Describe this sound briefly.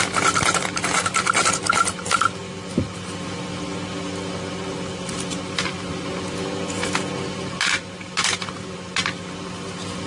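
Small metal nuts and bolts being handled and set down on a hard sheet.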